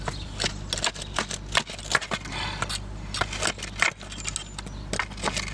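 Claw hammer striking a rusted nail stuck in a reclaimed pallet board: about a dozen sharp, irregular knocks, a couple of them much louder than the rest.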